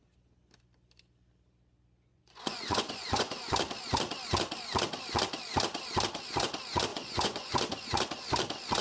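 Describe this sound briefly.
Nerf Stampede blaster firing fully automatic.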